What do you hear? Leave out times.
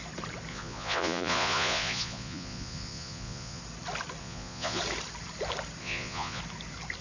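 Swimmer moving through pool water, making quiet splashing and sloshing.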